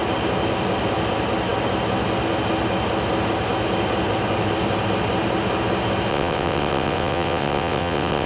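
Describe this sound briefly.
Large diesel generator engine running steadily under its Woodward 721 speed governor: a dense, even engine drone with several steady hum tones.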